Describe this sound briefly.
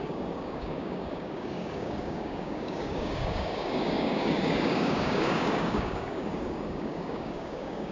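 Sea waves washing and surging around a wading angler, with wind buffeting the microphone as a steady low rumble.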